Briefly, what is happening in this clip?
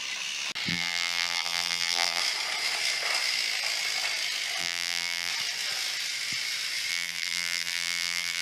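Battery-powered TOMY Plarail toy locomotive running on plastic track: a steady high-pitched whine from its small electric motor and gearbox, with the rattle of the wheels on the track.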